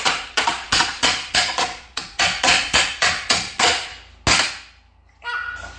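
A small wrench struck against the metal drawers of a rolling tool chest: sharp clanks, about three a second, stopping about four and a half seconds in.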